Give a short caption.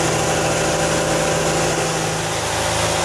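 Mitsubishi 4D four-cylinder diesel engine of a fishing boat running steadily, under the even hiss of heavy rain.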